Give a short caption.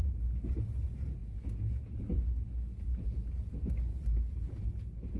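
Mugunghwa-ho passenger train running along the track: a steady low rumble with faint, scattered clicks.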